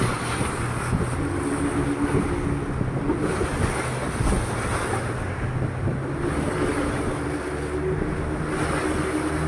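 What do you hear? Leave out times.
Boat motor running steadily, with wind on the microphone and rushing river water.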